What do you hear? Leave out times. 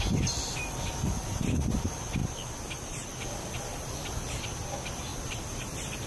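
Insects trilling in a steady high-pitched drone.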